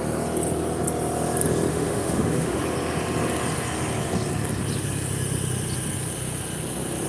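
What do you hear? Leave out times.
Motor scooter engine running steadily as it rides along the road.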